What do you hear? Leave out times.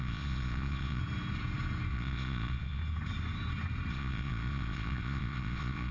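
Textron Wildcat XX side-by-side's engine running steadily at low speed, heard from inside its cab as it crawls along a muddy trail.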